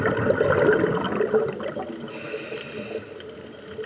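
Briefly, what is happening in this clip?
A scuba diver breathing through a regulator underwater.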